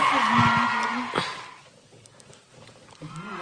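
Women's voices calling out in reaction, with one drawn-out vocal call about half a second in. The voices then break off into near silence for about a second and a half before they start again near the end.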